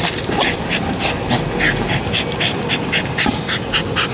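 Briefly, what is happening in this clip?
American Eskimo dog panting quickly in short, even breaths.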